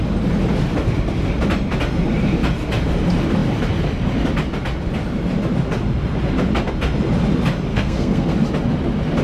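Passenger train coaches passing at close range: a loud, steady rumble of steel wheels on the rails, broken by sharp clacks several times a second as the wheels cross rail joints.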